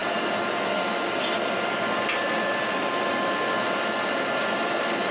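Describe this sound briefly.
Bee vacuum running steadily, a steady rush of suction air with a faint whine from its motor, as its hose sucks bees off a tray of honeycomb.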